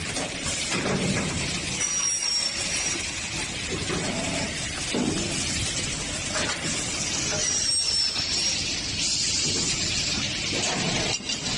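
Aluminium-profile CNC cutting machine at work: a steady hissing mechanical noise with occasional short clunks, and twice a faint high whine that slides slightly down in pitch. The sound cuts off suddenly near the end.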